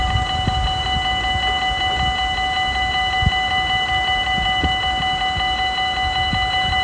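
Dutch level crossing warning bell ringing steadily, a high ringing tone with several overtones, signalling that a train is approaching.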